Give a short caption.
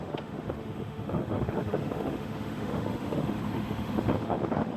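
JCB 3CX backhoe loader's four-cylinder diesel engine idling steadily, with gusts of wind buffeting the microphone now and then.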